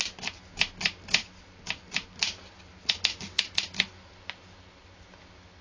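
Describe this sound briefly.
Kitchen knife slicing a red onion on a wooden cutting board: quick, irregular taps of the blade hitting the board in runs, with short pauses between them.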